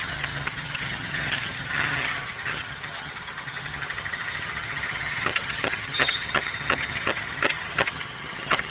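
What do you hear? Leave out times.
Cleaver chopping sticks of jeedi sugar candy into pieces on a wooden table.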